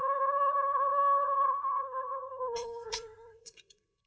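A single long wolf howl that starts suddenly on one held note, then slides slowly downward and fades out near the end. Two sharp clicks sound about three seconds in.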